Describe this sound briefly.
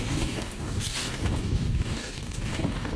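Specialized Enduro 29 mountain bike descending a dirt singletrack: wind rushing over the GoPro's microphone, tyres rolling over dirt and dry leaves, and a steady run of small clicks and knocks from the bike rattling over bumps.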